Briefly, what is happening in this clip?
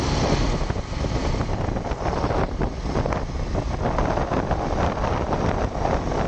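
Steady wind buffeting the microphone of a moving motorcycle, with a low rumble of tyres on wet road.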